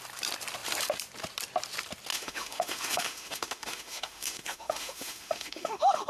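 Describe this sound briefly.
Wooden pestle pounding red chili peppers in a wooden mortar.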